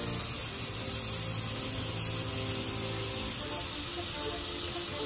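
Airbrush spraying leather dye, a steady hiss.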